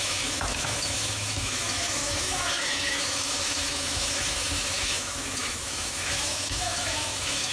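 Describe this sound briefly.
Sliced beef frying in hot oil in a stainless steel pot, a steady sizzle as it is stirred with chopsticks.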